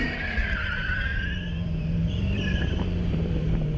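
BMW E92 M3's V8 held at high revs while the rear tyres squeal in a drifting burnout; the squeal is loudest in the first second and a half, fades, and briefly returns past the two-second mark.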